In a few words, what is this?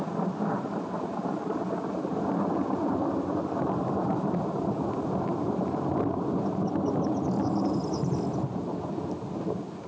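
thunder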